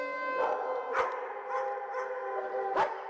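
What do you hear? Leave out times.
A group of dogs barking, yipping and howling, with many sharp single barks, over the steady wail of an outdoor warning siren being tested; the dogs are howling along with the siren.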